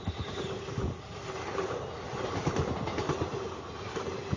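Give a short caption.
Express passenger coaches passing close by at speed, their wheels clattering rhythmically over the rail joints.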